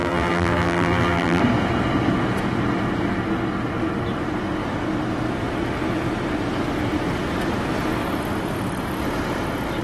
大竹村, Dawu Township - Traffic and waves sound
Sound of the waves, Traffic sound
Zoom H2n MS +XY